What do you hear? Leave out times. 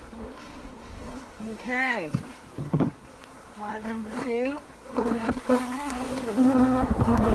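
Honeybees of a busy colony droning steadily around an opened hive, with single bees flying close past and swinging up and down in pitch. A few sharp clicks and knocks come from the hive's strap and lid being handled.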